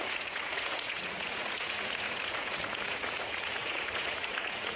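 A crowd applauding with steady, continuous clapping.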